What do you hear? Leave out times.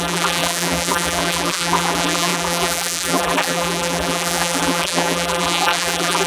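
Rope being pulled through a fabric round sling and handled while a knot is tied: intermittent swishes of rope sliding against rope and webbing, with a few sharp taps.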